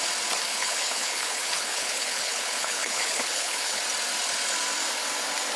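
2012 Chevy Tahoe V8 idling steadily with a very slight, intermittent misfire on cylinder 5. The misfire stays on cylinder 5 after the plug wires were swapped, pointing to a faulty spark plug.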